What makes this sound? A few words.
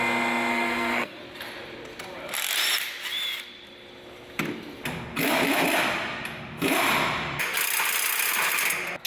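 ratchet wrench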